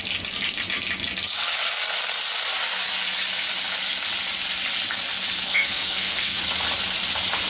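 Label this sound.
frying food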